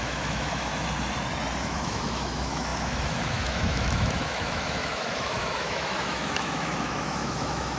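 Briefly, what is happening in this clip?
Water rushing steadily through a breach in a beaver dam, pouring over a small drop as foaming whitewater into the ditch below, with a few faint knocks along the way.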